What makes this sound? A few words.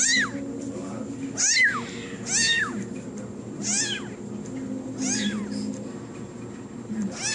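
kitten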